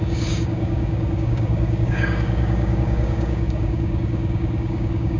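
Heavy diesel tow truck's engine running at a steady drone, heard from inside the cab while driving slowly on an icy highway.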